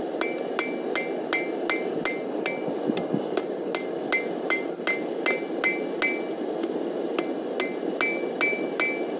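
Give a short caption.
Hand hammer striking red-hot steel cable on an anvil, forge-welding the strands into cable Damascus.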